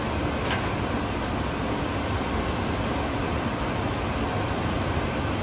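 Steady noise of machinery in a large steel fabrication workshop, even and unbroken, with a brief high squeak about half a second in.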